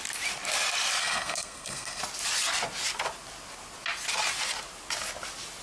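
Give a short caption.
Hardcover picture book being opened and its pages turned by hand: about three papery swishes, with a few light taps and clicks.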